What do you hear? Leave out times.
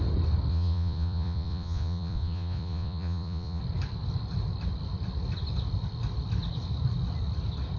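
Insects trilling steadily: one thin, high, unbroken tone, over a low rumble of outdoor background noise.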